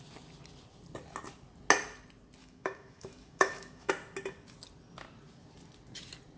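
Tableware being handled on a hard tabletop: plastic food tubs and an aluminium beer can being moved and set down. A string of knocks and clinks, several with a short ringing after them, the loudest about one and a half seconds in.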